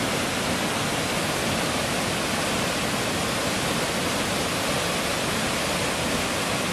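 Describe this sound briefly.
Waterfall in flash flood: a muddy torrent rushing over rock ledges in a steady, unbroken rush of water.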